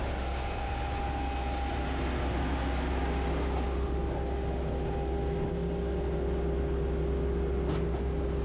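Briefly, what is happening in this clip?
Concrete pump and ready-mix mixer truck running steadily together, with concrete feeding from the truck into the pump's hopper.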